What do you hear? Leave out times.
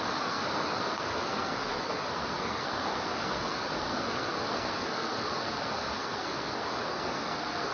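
Wind blowing through the leafy crowns of trees: a steady rustling rush of leaves, with no marked gusts.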